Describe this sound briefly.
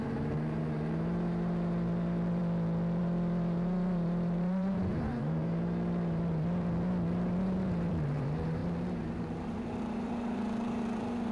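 Quanum Nova quadcopter's motors and propellers buzzing in flight, heard loud and close from its onboard camera. The pitch holds steady, dipping and recovering briefly several times as the throttle changes.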